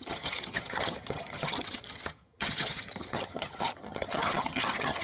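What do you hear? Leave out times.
Cellophane wrap crinkling and tearing as a Prestige football card box is unwrapped and its cardboard opened, full of sharp crackles.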